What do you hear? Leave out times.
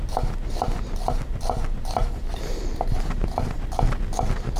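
Kitchen knife slicing an onion on a wooden cutting board.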